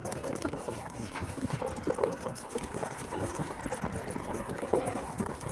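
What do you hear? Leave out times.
Golf cart rolling over a rough gravel track: tyres crunching on stones and the cart rattling, a dense jumble of irregular knocks and clicks.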